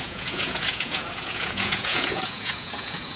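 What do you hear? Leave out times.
Scattered light knocks and handling clicks with faint voices in the background.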